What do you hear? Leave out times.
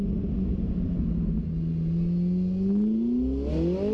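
Ferrari 458 Italia's 4.5-litre V8 accelerating hard, its revs climbing and dropping sharply at each gearshift several times over.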